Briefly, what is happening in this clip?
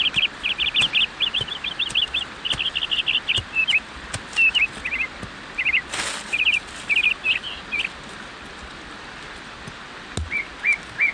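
Small birds chirping in quick trilled bursts, with gaps between them.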